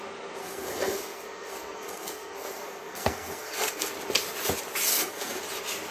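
Paper rustling and soft rubbing as the glossy pages of a printed manual are handled and a page is turned, with a few brief crisp rustles partway through, over a faint steady hum.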